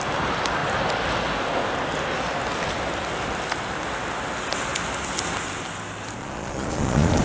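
Steady hiss of wind and drizzle beside the track, with a few faint ticks. About six and a half seconds in, the low rumble of an approaching train begins to swell.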